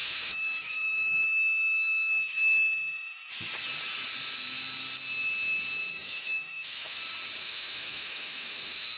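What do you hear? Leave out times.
Plunge router cutting a kitchen worktop joint along a worktop jig in shallow passes of about 5 mm.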